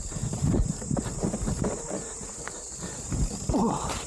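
Mountain bike rattling and knocking over a rough, rocky trail, irregular thumps from the wheels and frame, over a steady high insect-like drone. About three and a half seconds in comes a short wavering pitched sound.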